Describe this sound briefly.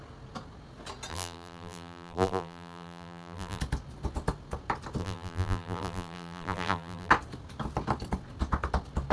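Kitchen knife chopping peeled shrimp on a bamboo cutting board, a run of quick blade strikes on the wood, among the clatter of plastic containers and utensils being handled.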